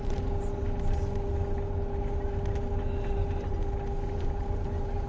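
The engine and road rumble of a heavy vehicle carrying the camera, heard from inside as it drives on at a steady speed. There is a strong low rumble under an even engine drone that holds one pitch.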